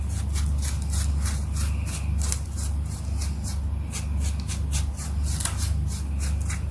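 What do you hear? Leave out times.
Hands handling and rubbing a clay-and-foam craft doll: many quick light clicks and rustles, over a steady low hum.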